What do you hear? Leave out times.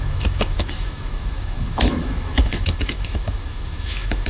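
Typing on a computer keyboard: irregular, scattered keystroke clicks.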